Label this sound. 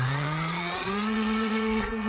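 model aircraft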